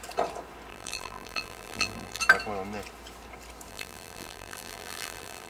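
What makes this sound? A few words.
dishes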